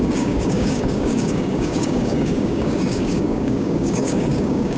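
Staedtler Tradition graphite pencil writing on grid paper: faint, irregular scratching strokes as words are written out.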